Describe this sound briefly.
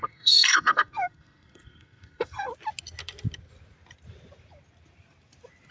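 Grey francolin (teetar) calling.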